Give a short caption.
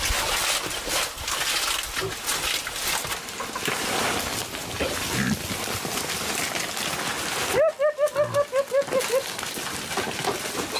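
Wild boar and piglets feeding on a pile of fresh leaves: dense crunching, tearing and rustling of leaves being chewed, with short calls here and there.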